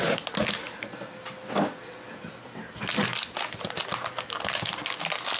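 Foil wrapper of a baseball card pack crinkling and tearing as it is handled and ripped open by hand. A few separate crackles come first, then denser crinkling over the second half.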